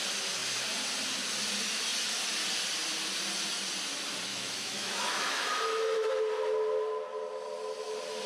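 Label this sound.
steam locomotive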